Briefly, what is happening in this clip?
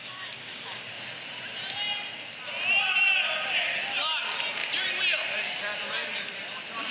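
Live ambience of a wrestling bout: indistinct shouting voices and high squeaks from around the mat.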